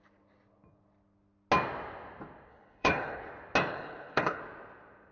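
Four hammer blows on a cast-iron brake disc to knock it off the hub, the last three coming quicker and quicker. Each blow leaves a metallic ring that dies away over about a second.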